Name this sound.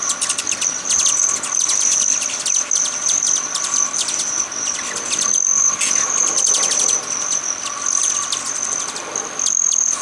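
hummingbird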